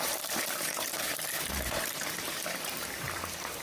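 Hot fat sizzling and bubbling around thin shoestring potatoes deep-frying in a pot, full of small crackles and slowly dying down. A low thump comes about two seconds in.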